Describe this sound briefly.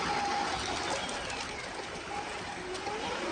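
Wheelchair rolling forward, with a thin whine that rises and falls in pitch over a steady rolling noise. Two sharp knocks come before it starts moving.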